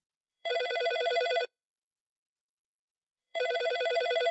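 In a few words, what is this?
telephone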